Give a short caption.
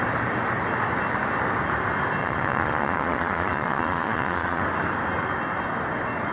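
Steady city street traffic noise: an even, continuous din of passing cars and engines with no single event standing out.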